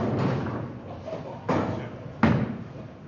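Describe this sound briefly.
Bowling alley.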